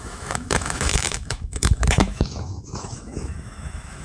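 Metal cake server slicing down through packed kinetic sand: a quick run of crisp crunches starting about a second in, then a few separate crunches.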